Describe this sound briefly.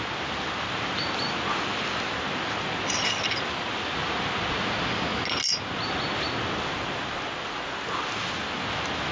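Steady outdoor background hiss while a grey squirrel is skinned by hand on a flat stone, with a few brief clicks and clinks of handling.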